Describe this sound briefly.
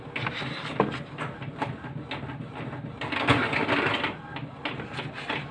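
Sheets of printed paper rustling as they are handled and flipped through by hand, with scattered irregular clicks.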